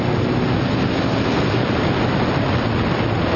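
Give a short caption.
Drift car's engine running hard at high revs, the pitch climbing several times as it is revved through a tandem drift, over a constant rush of tyre and wind noise picked up by a bonnet-mounted camera.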